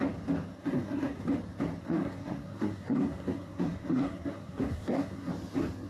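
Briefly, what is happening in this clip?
Beko WTK104121W front-loading washing machine on its Eco 40 cycle.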